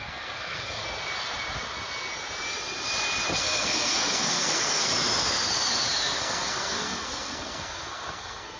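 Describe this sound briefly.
Embraer ERJ-175LR regional jet's twin GE CF34-8E turbofan engines passing low overhead on final approach.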